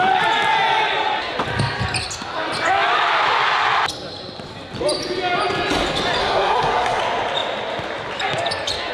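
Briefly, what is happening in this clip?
Live basketball game sound in a school gym, in short edited cuts: a basketball bouncing on the hardwood floor, mixed with voices and crowd noise echoing in the hall.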